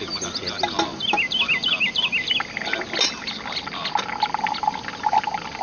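Brewed coffee pouring from the spout of a vintage flip drip coffee maker into a stainless steel tumbler, with a steady filling sound from about four seconds in. A single sharp click a little past three seconds in.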